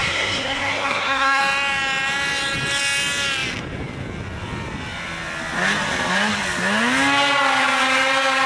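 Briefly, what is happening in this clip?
Snowmobile engines revving and easing off again and again, the pitch climbing and dropping as the sleds carve through snow.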